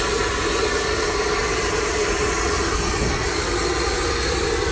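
A jet aircraft's engines running, steady and loud.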